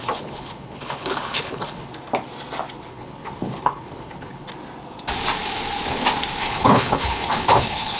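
Soft clicks and taps of dumplings being filled and folded by hand at a table. About four and a half seconds in, a steady hum with hiss takes over, broken by two sharp clicks.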